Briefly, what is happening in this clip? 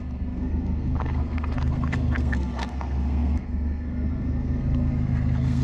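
Car engine idling low and steady while the tyre rolls slowly over objects on asphalt, with scattered crackles and snaps as dry spaghetti breaks.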